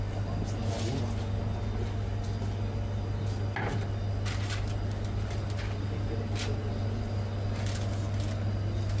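Hand food-preparation sounds at a sandwich counter: faint clicks and one sharp knock about three and a half seconds in, over a steady low hum.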